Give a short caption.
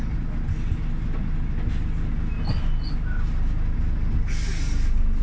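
Scania OmniLink articulated city bus diesel engine running at idle.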